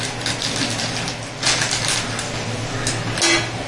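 Scissors snipping through a plastic courier bag and the bag rustling, then near the end one sharp clink with a brief ring as the metal scissors are set down on a glass tabletop.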